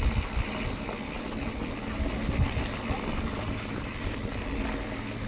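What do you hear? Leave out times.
Mountain bike descending a gravel and dirt trail: tyres rolling and crunching over loose stones, wind rushing over the camera's microphone, and the bike rattling, with several heavy thuds as it hits bumps.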